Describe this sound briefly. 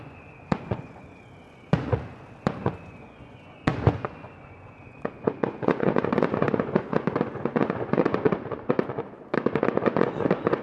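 Daytime fireworks display.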